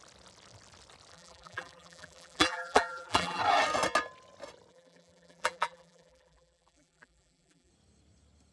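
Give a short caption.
A round metal lid being set onto a wok.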